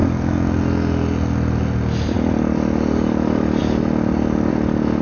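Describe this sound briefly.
Small moped-class scooter engine running at steady high revs on the move.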